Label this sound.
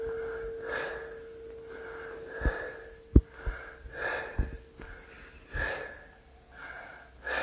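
breathing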